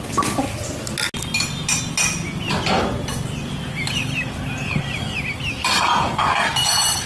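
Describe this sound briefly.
Chickens clucking and chirping in the background, with several sharp clinks and rustles from a metal spoon against a bowl and banana leaves being handled and folded.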